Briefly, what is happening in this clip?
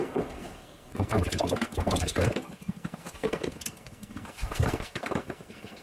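Handwork on a Bosch Serie 6 dishwasher's sheet-metal lower front panel: a screwdriver clicking and scraping as the Torx screws are undone.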